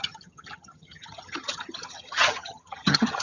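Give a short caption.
Sea water lapping, trickling and splashing against the hull of a small outrigger boat, in an uneven patter.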